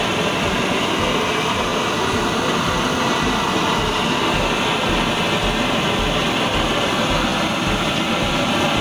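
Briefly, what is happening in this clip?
Jet alcohol stove burning at full output, a steady hiss from its vapour jets as it heats a pot of water at a rolling boil.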